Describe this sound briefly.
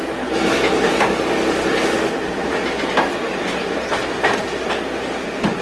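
Running noise inside a vintage railway carriage under way: a steady rumble of wheels on track with frequent irregular clicks and knocks.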